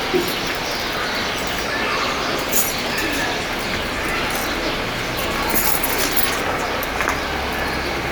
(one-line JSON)
{"title": "Graefestraße, Berlin, Deutschland - Soundwalk Graefestrasse", "date": "2018-02-09 14:45:00", "description": "Soundwalk: Along Graefestrasse until Planufer\nFriday afternoon, sunny (0° - 3° degree)\nEntlang der Graefestrasse bis Planufer\nFreitag Nachmittag, sonnig (0° - 3° Grad)\nRecorder / Aufnahmegerät: Zoom H2n\nMikrophones: Soundman OKM II Klassik solo", "latitude": "52.49", "longitude": "13.42", "altitude": "37", "timezone": "Europe/Berlin"}